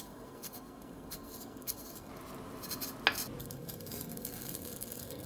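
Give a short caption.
Kitchen knife peeling and scoring rounds of daikon radish on a cutting board: soft scraping and small clicks.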